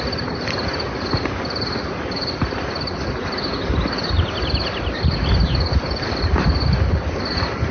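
Crickets chirping in a steady rhythm of short, high chirps, about two a second, over outdoor background hiss. There is a brief descending trill about four and a half seconds in, and some low thuds through the middle.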